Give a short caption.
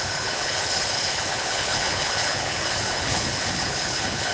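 Rolls-Royce Spey turbofan engines of a Hawker Siddeley Nimrod running steadily, heard close to an intake.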